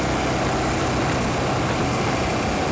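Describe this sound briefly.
Motorcycle-and-sidecar engine running steadily under way, its low note rising and falling with the throttle, under a constant loud rush of wind and road noise.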